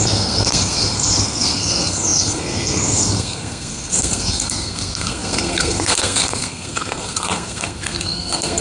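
Small dogs eating on a tiled floor: scattered crunches of chewing and clicks of claws on the tiles, with birds chirping in the background.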